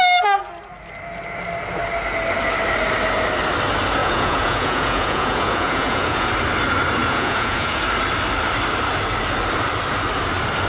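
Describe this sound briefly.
A train sounds one short, loud horn blast that falls in pitch.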